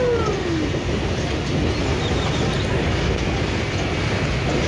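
Small children's Ferris wheel running, its drive and rotating frame giving a steady low rumble. A short falling voice sounds right at the start.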